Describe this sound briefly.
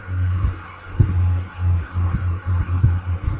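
Steady low electrical hum in a computer screen-recording setup, pulsing irregularly.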